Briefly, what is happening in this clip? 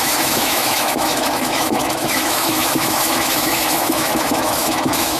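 Thick Thai chili sauce simmering with a steady hissing bubble in an electric cooking pot while a wooden spatula stirs it, with a few light knocks of the spatula against the pot.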